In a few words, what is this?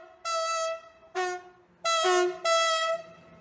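train horn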